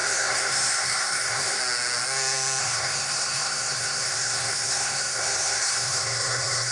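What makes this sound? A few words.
power tool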